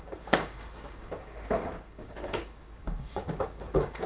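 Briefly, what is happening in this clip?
Knocks and thumps of a large cardboard box being handled and worked open.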